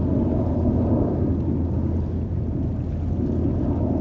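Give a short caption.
Jet noise from a Boeing 747-400D's four turbofan engines climbing out after takeoff: a steady low rumble that swells and eases a little.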